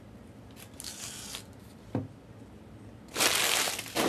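Foil trading-card pack wrappers crinkling and rustling as a stack of packs is handled: a short rustle about a second in, a single tap a little later, and a louder, longer rustle from about three seconds in.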